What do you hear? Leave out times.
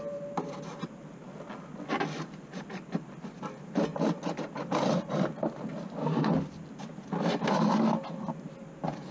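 Schwalbe Magic Mary 29 x 2.6 tubeless mountain-bike tyre being worked off its rim with a plastic Tyre Glider lever: irregular rubbing and scraping of the rubber bead against the rim and tool, with some short, sharp scrapes.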